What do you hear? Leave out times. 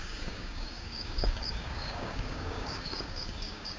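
Insects chirping in a steady run of short, high-pitched pulses, with the soft irregular footsteps of someone walking along a path.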